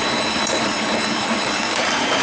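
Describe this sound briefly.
Electric hand mixer whipping cream in a glass bowl, running in three spells and switched off in between, as vanilla custard is beaten into the cream. Between runs come sharp clicks and knocks of utensils against the glass.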